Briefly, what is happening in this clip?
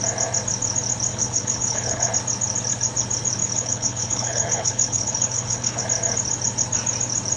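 Crickets chirping in a continuous high-pitched trill with rapid, even pulsing.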